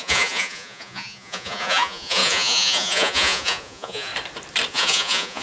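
Plastic baby activity toy clicking and rattling as it is handled, a run of irregular clicks and knocks.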